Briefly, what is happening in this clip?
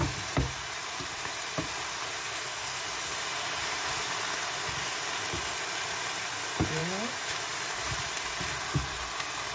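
Pancit canton noodles sizzling steadily in a hot pan after a splash of water, stir-fried and tossed with a utensil.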